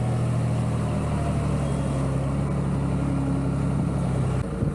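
MKSM-800 skid-steer loader's diesel engine running at a steady speed close up. It gives way abruptly near the end to a rougher noise.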